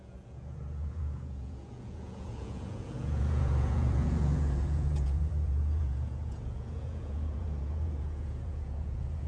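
A motor vehicle engine running close by, growing louder to a peak about three and a half seconds in, then running on steadily.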